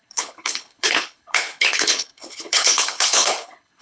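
Thin plastic water bottle crinkling and crackling in the hand as it is tipped up and drunk from, in a run of irregular crackles.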